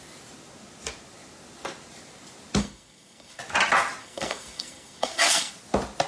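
Cardboard trading-card blaster box being picked up and handled on a wooden table: a few faint clicks, a single knock about three seconds in, then a run of scraping and rustling of cardboard, loudest about five seconds in.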